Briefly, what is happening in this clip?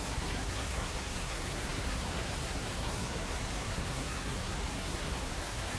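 Steady rain: a dense, even hiss with a strong low rumble beneath it, and no separate drops or thunderclaps standing out.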